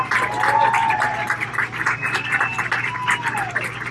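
An audience clapping, with a few voices calling out over the applause.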